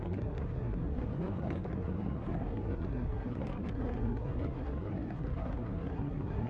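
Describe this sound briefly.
Loud, steady wind rush on the microphone of a Vespa VXL 125 scooter running flat out at about 100 km/h, with the scooter's running noise underneath.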